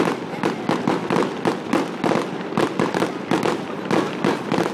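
Aerial fireworks bursting, a rapid, irregular stream of sharp bangs, several a second, each with a short echo.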